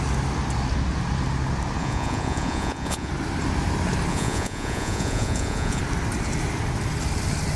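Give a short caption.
Road traffic noise: motor vehicle engines and tyres running continuously.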